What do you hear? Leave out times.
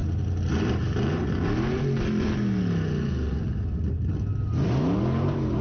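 A 1970s Ford crew-cab pickup's engine revved hard while parked.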